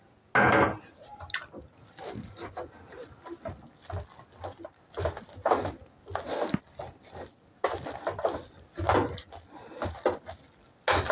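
Wire potato masher working boiled potatoes and milk in an aluminium pot: irregular squelching strokes with knocks of the masher against the pot. The loudest knock comes about half a second in.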